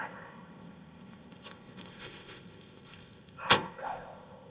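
A dog barking in short, spaced barks over a steady low hum, with one sharp click about three-quarters of the way through.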